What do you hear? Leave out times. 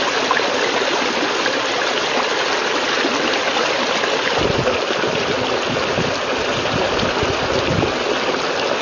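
Steady rush of flowing stream water.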